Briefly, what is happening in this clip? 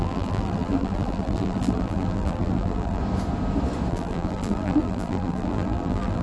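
Running noise inside a motor car of an Odakyu 3000 series electric train (Mitsubishi IGBT-VVVF control, six-pole induction motors) at speed between stations: a steady rumble of wheels on rail with an unchanging hum and a few light clicks.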